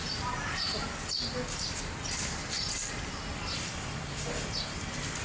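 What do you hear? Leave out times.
Small birds chirping.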